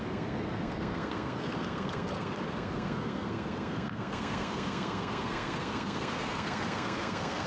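Steady rush of a river's flowing water, brightening a little about halfway through, with one short click just before.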